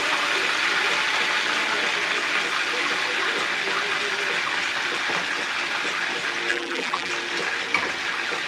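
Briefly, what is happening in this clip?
Breaded chicken thighs frying in hot oil in a skillet: a steady sizzle with light crackles, easing slowly.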